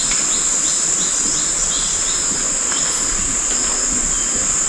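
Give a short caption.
Jungle insect chorus: a steady high-pitched drone.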